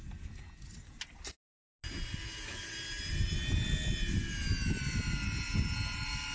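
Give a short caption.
Daiwa electric fishing reel motor whining steadily as it winds line in against a heavily bent rod, its pitch wavering slightly with the load. A low rumble runs underneath.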